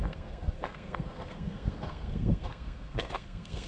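Footsteps of a person walking on a gravel and dirt path, an uneven series of crunching steps.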